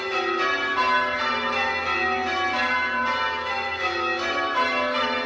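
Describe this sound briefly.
A ring of church tower bells being change-rung: the bells strike one after another in continuous rows, each row stepping down in pitch from the highest bell to the lowest.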